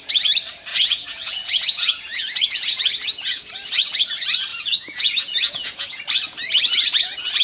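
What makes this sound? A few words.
parakeet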